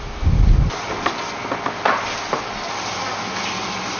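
Wind buffeting the microphone for about the first second, then a sudden change to a steady hiss with a few light clicks and taps.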